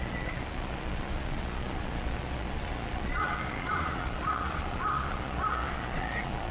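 A crow cawing five times in quick succession, about half a second apart, starting about three seconds in, over a steady low background rumble.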